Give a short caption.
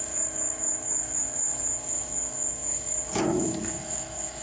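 Crickets chirping in a steady, high, pulsing trill over a steady low hum.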